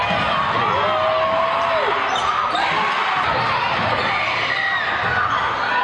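Basketball dribbled hard on a gym floor during a game, with spectators' voices and shouting all through and one long held call about half a second in.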